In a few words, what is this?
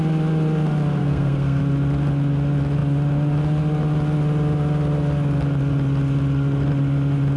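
snowmobile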